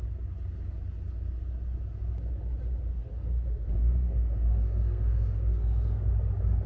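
A loud, steady low rumble that grows louder about halfway through.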